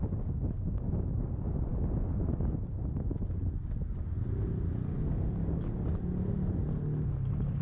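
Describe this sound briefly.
Wind and road rumble on the microphone of a camera on a moving bicycle.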